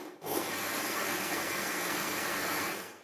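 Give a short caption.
Electric mixer grinder pulsed in short runs while grinding grated coconut and kappi into appam batter.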